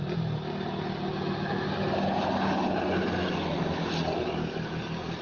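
A motor vehicle passing on the road, its engine and tyre noise swelling to a peak about two and a half seconds in and then fading, over a faint steady engine hum.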